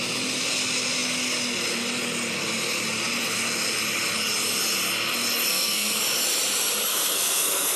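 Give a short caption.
Super Stock pulling tractor's turbocharged diesel engine running loud and steady at full power under the load of the sled, with a high turbocharger whine over the engine note.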